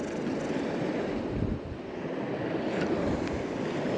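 Small surf waves washing onto a sandy beach, swelling and easing, with wind rumbling on the microphone. A couple of faint ticks around two and a half seconds in.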